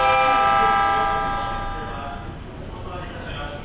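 Horn of an E257 series electric train, sounded once as the train pulls into the station. It starts suddenly and fades out over about two seconds.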